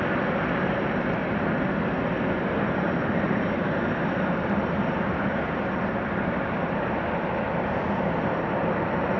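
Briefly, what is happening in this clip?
Gas-turbine jetfoil running slowly hull-borne with its foils raised: a steady rushing engine noise with a thin high whine, slowly fading as the craft moves away.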